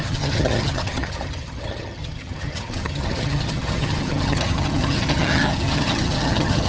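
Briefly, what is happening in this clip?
Mountain bike riding over a rough forest trail: tyre rumble and the rattle of the bike over the ground.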